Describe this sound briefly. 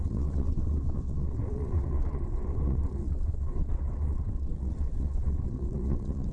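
Steady low rush of wind on the microphone and flowing river water, with no clear pattern or sudden sounds.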